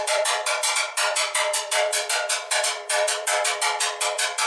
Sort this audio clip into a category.
Sound effects > Human sounds and actions